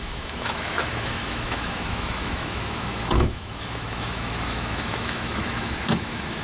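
A 2010 Kia Forte Koup's door being shut: a clunk at the start and a heavy thud about three seconds in. A sharp click follows about five and a half seconds in as the fuel filler door is flipped open.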